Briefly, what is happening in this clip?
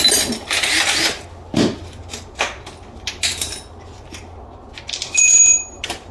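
Hand tools and metal parts clinking and clattering in a car's engine bay: irregular sharp clicks and clanks mixed with several longer scraping or rustling noises, and one short ringing metallic clink late on. A low steady hum runs underneath.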